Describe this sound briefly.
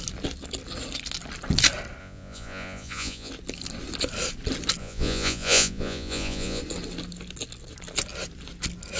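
Close-miked eating: irregular crunchy bites and chewing, mixed with scraping sounds.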